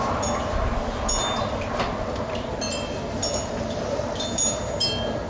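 A potter's wheel runs with a steady hum as wet hands shape a clay pot. Over it, high metallic chime tones ring out at irregular moments, several times.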